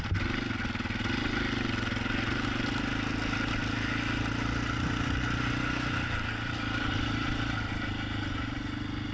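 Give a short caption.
ATV engine running at a steady speed without revving.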